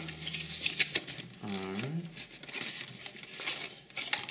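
Fingers prising at a tight white paperboard box, its sleeve and flaps scraping and rubbing, with scattered dry clicks and rustles.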